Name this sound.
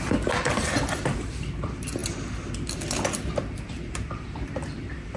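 lock pick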